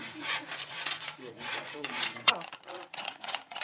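Hand bow saw cutting a bamboo sail batten. It makes a faint run of repeated rasping strokes, with one sharp click about two and a half seconds in.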